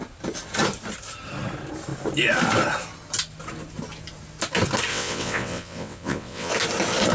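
Packing tape on a cardboard box being scratched and slit along with a small tool, then the box flaps pulled open: scattered light scratches and taps, with a longer stretch of cardboard scraping and rustling about four and a half seconds in.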